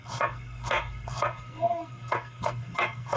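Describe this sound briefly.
Kitchen knife chopping a red onion on a bamboo cutting board.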